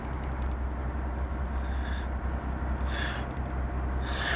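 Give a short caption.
Fishing boat's engine running with a steady low hum.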